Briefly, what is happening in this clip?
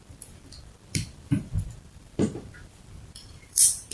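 Small plastic Lego pieces clicking as they are pressed together and handled: scattered sharp clicks.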